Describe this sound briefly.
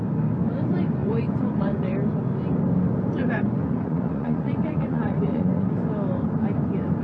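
Car engine and road noise heard from inside the cabin while driving, a steady low drone, with indistinct talking at times.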